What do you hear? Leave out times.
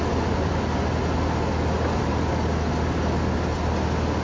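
Cabin sound of a Cessna 172S in flight: its 180 hp four-cylinder engine and propeller running steadily under wind noise.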